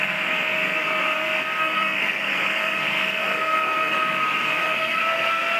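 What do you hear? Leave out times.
Wolf 12-VR ceiling blaster with vacuum blast recovery running against a concrete ceiling.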